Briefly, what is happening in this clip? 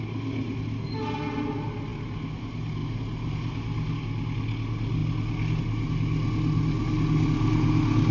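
Passenger train hauled by a diesel-electric locomotive passing close by.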